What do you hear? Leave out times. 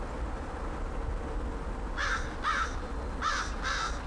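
American crow cawing.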